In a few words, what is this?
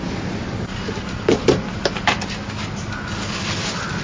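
plastic bag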